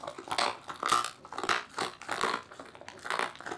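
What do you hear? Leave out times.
Welsh corgi chewing and crunching a piece of raw chicken: irregular wet crunches and snaps.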